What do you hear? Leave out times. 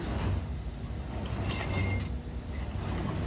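Heavy rotator wrecker running under load as its winch pulls an overturned semi tractor-trailer, with a steady deep hum.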